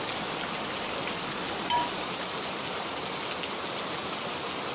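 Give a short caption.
Hot oil sizzling steadily as wheat bondas deep-fry in a pan, with a few sharp clicks now and then.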